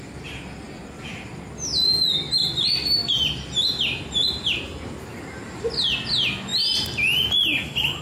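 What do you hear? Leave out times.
Oriental magpie-robin singing: phrases of varied whistled notes, many sliding up or down in pitch, with short pauses between phrases.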